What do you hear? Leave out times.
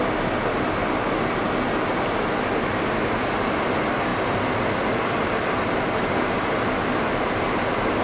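Steady rushing cabin noise on the flight deck of an Embraer E195 in flight on approach: airflow and air-conditioning hiss, with a few faint steady tones underneath.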